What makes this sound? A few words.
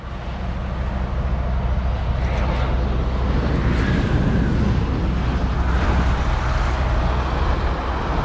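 engine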